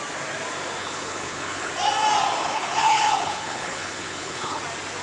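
A person's loud, drawn-out shout about one and a half seconds in, lasting about a second and a half, over the steady background hum of a large indoor hall. A few faint sharp clicks come near the end.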